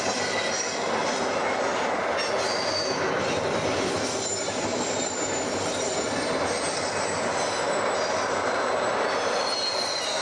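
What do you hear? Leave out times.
Norfolk Southern intermodal freight train's double-stack well cars rolling past, a steady loud rumble of wheels on rail with high-pitched wheel squeals that come and go.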